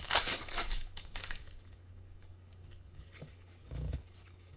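Foil trading-card pack wrapper crinkling and tearing as it is pulled off the cards, fading after about a second and a half into faint clicks and rustles of the card stack being handled, with a soft low bump about four seconds in.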